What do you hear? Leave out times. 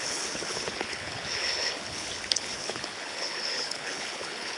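Shallow river water running and lapping around hands holding a brown trout in the current.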